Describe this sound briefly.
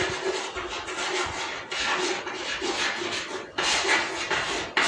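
Chalk writing on a blackboard: a run of short scratching strokes.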